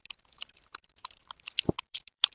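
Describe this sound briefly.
Birds pecking and cracking black-oil sunflower seeds in a plastic feeder tray, heard close up through the feeder camera's microphone: a steady scatter of small crunches and clicks, with a few louder sharp knocks.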